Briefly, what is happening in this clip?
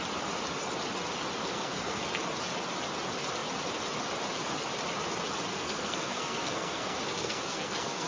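Steady, unchanging rain-like hiss that runs on evenly without breaks.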